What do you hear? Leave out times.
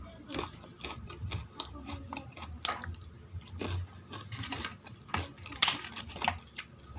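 Close-miked eating: wet chewing of dal and rice eaten by hand, broken by irregular crisp crunches and snaps of papad and bites of raw green chilli.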